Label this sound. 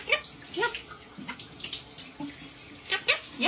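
parakeet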